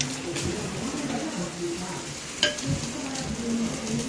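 Lamb skewers sizzling on a barbecue grill, a steady hiss, with one sharp tap about two and a half seconds in.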